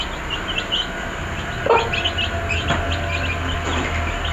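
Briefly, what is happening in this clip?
A brood of chicks peeping constantly in short, high cheeps while feeding on scattered grain, with a dozen or so short, sharp knocks scattered among them.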